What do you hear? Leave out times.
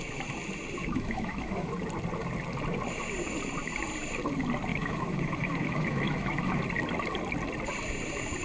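A scuba diver's breathing heard underwater through the camera housing.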